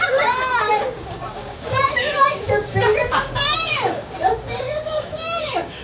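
A woman's high-pitched, wordless vocalizing: squeals and wails that swoop up and down in pitch, several in quick succession.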